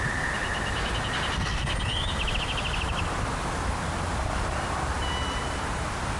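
Outdoor ambience: a steady low rumble, with a rapid high trill of quick repeated notes lasting about three seconds soon after the start, and a brief high whistle-like note near the middle.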